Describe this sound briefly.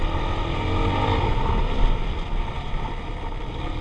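Motorcycle engine running while the bike is ridden along a dirt road, its pitch rising and falling a few times with the throttle.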